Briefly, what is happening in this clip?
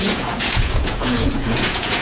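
Meeting-room bustle as a meeting breaks up: rustling papers, small knocks and shuffling, with low murmuring voices.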